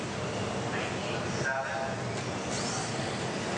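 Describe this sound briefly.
Radio-controlled off-road race cars running laps on an indoor dirt track: a steady mixed din of small motors and tyres echoing in a large hall, with voices talking over it.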